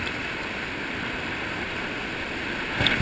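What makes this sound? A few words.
river rapids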